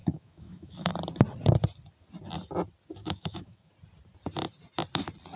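Handling noise against a clear plastic insect case: irregular clicks, taps and scrapes, with a few heavier knocks about one to one and a half seconds in.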